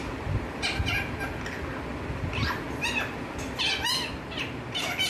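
Indian ringneck parakeet chattering: quick clusters of short, squeaky chirps and chatter notes, in four bursts, loudest near the end.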